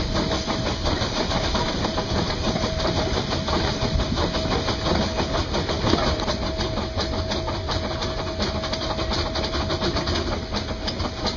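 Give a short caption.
Narrow-gauge steam train heard from on board while running: wheels clattering over the rails, with the locomotive's working noise.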